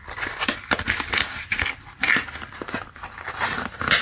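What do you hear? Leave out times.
Toy packaging being torn open and handled: tearing and crinkling of wrappers.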